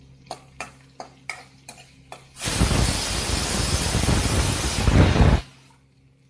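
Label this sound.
frying food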